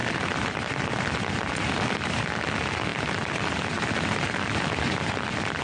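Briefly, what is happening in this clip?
Steady rain falling: a dense, even hiss speckled with fine pattering drops.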